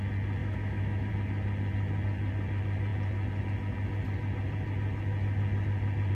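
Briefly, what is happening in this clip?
LG TurboWash front-loading washing machine in its high-speed final spin: a steady mechanical hum with a strong low tone from the motor and spinning drum.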